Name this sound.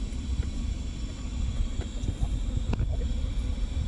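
welder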